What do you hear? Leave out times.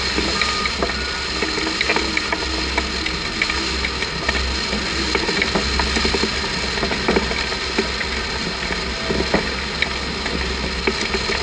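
Airflow rushing over a camera mounted on a hang glider in flight, with a steady low buffeting rumble and many irregular sharp clicks and rattles from the mount and frame.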